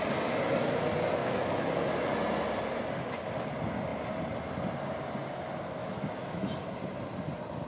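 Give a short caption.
A series of diesel semi-trucks pulling out and driving past, engines running with tyre noise.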